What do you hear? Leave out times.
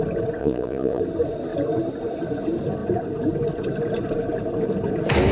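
Muffled underwater ambience on a scuba dive: a dense low rumble with steady humming tones and faint clicks.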